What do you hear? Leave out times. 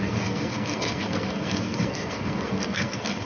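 Broad cleaver slicing along a small mackerel's ribs and backbone: faint, irregular scratchy clicks and scraping.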